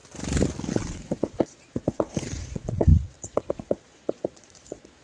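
Birds, a great spotted woodpecker among them, pecking at food on a wooden feeder tray: irregular sharp taps, several a second, with brief bursts of rustling.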